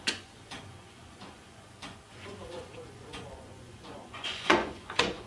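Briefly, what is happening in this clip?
Levers of a mechanical signal-box lever frame being thrown, with sharp metallic clacks of catches and handles.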